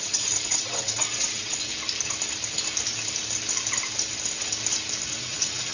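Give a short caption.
Tofu cubes frying in hot oil in an aluminium wok.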